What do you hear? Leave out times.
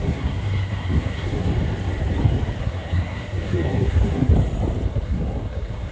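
Wind buffeting the phone's microphone, an uneven low rumble over faint street sound.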